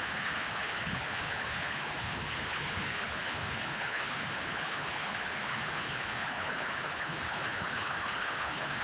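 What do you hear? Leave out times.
Artificial waterfall with several cascades pouring over stone walls into a pool: a steady rush of falling water.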